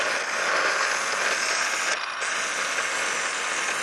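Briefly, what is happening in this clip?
Metal lathe running at slowed spindle speed while a 5/8-inch twist drill in the tailstock chuck bores into the spinning workpiece, a steady machining hiss and hum as chips curl off.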